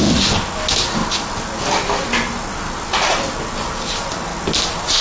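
A few knocks and bumps: a loud sharp knock right at the start, then scattered faint taps, with a couple of louder knocks near the end.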